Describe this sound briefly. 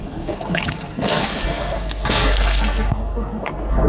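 Pool water splashing and lapping right at the microphone at the water line.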